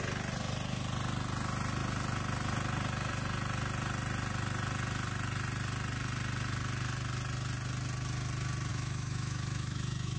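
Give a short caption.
Kisankraft 406D power tiller running steadily at working speed, its rotary tines churning soil.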